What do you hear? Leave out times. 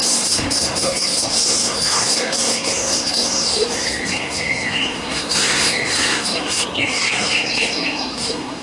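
Common starlings at a tree-hole nest.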